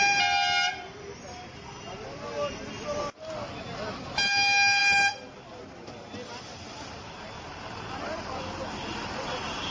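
Two blasts of a bus horn, each just under a second long: one at the start and one about four and a half seconds in. Street traffic noise and voices run underneath.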